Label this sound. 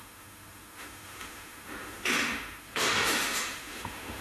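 bang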